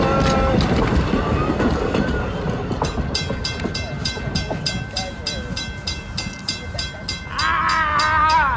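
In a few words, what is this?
train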